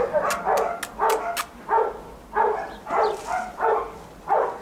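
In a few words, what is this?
dog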